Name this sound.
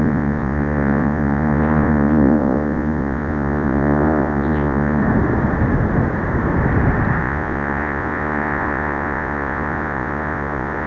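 jet engine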